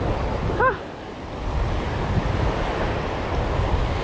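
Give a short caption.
Surf washing up a sandy beach.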